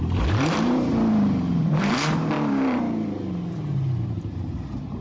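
Cadillac CTS-V's supercharged V8 starting: it flares up in revs as it catches, is revved once more about two seconds in, then falls back toward idle.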